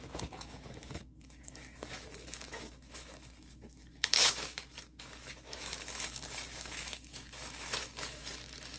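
Plastic packaging of a diamond painting kit crinkling and rustling as it is handled, in irregular bursts with one louder crinkle about four seconds in.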